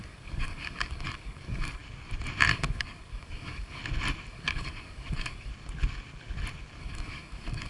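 Footsteps of a person walking on a paved footway, an even step roughly every two-thirds of a second, with jacket rustling and wind rumbling on the microphone.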